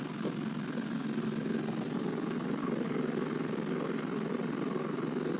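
Pickup truck engine running steadily, heard from inside the cab as an even low rumble.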